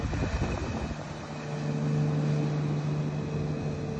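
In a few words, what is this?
motorboat engine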